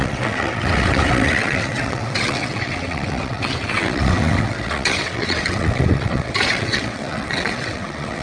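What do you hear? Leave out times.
Mitsubishi dump truck's diesel engine running at low speed as the truck manoeuvres, with scattered clanks and knocks.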